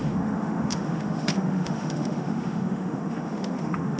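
Slush ice crunching and scraping around an ice-fishing hole as a gloved hand works in it, with a few sharp clicks over a steady low background noise.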